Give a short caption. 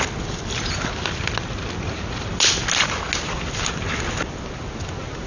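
Dry twigs and kindling burning in a small titanium wood-burning stove: irregular crackling with sharp pops and short rushing hisses of flame.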